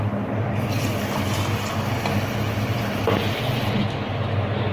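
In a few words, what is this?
tap water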